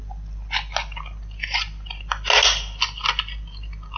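Plastic blister pack of a USB flash drive crinkling and clicking as it is pried open by hand from its card backing. The clicks come in short scattered bursts, with a louder crackle about two and a half seconds in.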